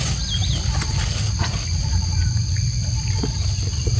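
Steady high-pitched insect drone over a low rumble, with scattered small clicks as a young monkey chews mango, and one brief chirp about half a second in.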